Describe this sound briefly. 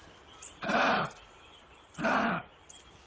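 Wallaby (a small kangaroo) calling.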